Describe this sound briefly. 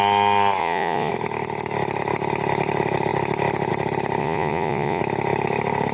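Two-stroke chainsaw ripping a log lengthwise into planks.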